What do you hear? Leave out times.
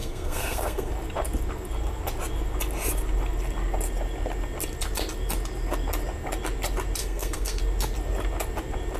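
Close-miked chewing of mouthfuls of rice and curry eaten by hand, with irregular soft clicks from the mouth throughout, over a steady low hum.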